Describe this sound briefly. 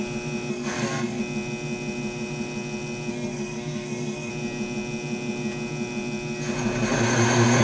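Taig lathe running with a steady motor hum while a ball turning tool cuts a small ball on the spinning bar.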